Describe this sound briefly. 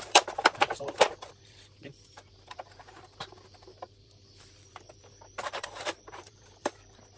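Hands and a screwdriver working on a split air-conditioner indoor unit: scattered clicks, knocks and scrapes of plastic casing, metal frame and wiring.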